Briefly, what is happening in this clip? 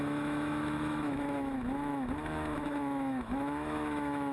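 KTM RC8R's V-twin engine at high revs, heard onboard during a fast lap.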